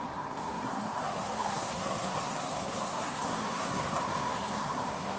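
Cars and SUVs driving past on packed snow in extreme cold. The tyre noise swells about a second in and fades near the end, over a steady city hum with a constant mid-pitched drone.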